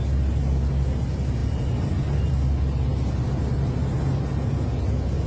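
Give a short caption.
Steady low drone of the aircraft's engines and rushing air, heard inside the cockpit in flight.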